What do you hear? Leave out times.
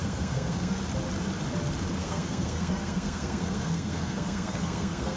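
Mountain stream water rushing over rocks, a steady, loud rush.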